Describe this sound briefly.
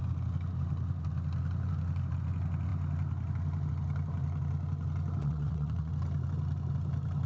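Hot-rodded 1927 Ford roadster's engine idling steadily through open, unmuffled chrome headers.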